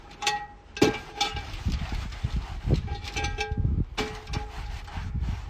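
Cast iron pan being rubbed round with vegetable oil and handled: a rough rubbing rumble with several knocks, some of which leave the pan ringing briefly.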